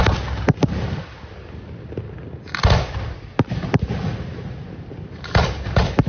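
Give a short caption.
Fireworks bursting overhead.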